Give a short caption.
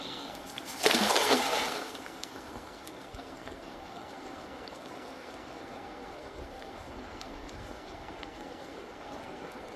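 Water trickling and gurgling steadily.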